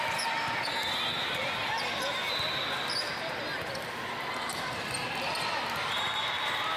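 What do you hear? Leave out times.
Echoing din of a busy indoor volleyball tournament hall: many overlapping voices talking and calling, with volleyballs being struck and bouncing on the courts and scattered sharp knocks throughout a rally.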